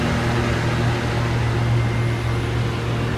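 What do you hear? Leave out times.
Steady low machine hum with an even hiss over it, unchanging throughout: background room noise from a running appliance.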